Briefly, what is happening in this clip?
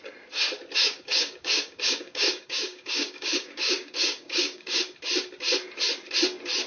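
A small hand pump worked over and over, pumping water through.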